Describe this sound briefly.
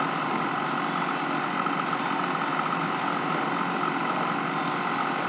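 Steady machine drone with a constant hum, unchanging throughout.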